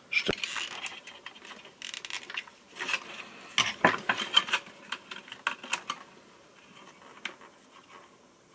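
Small plastic RC steering servo and a screwdriver being handled: scattered clicks, taps and light scrapes of plastic and metal as the servo is worked free and its case opened. The clicking is busiest in the first few seconds and grows sparser and fainter later.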